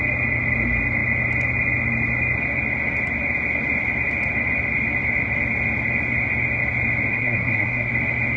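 Icom IC-7300 transceiver's speaker playing the 40-metre FT8 frequency: steady band-noise hiss with a constant band of overlapping digital-mode data tones high in the audio.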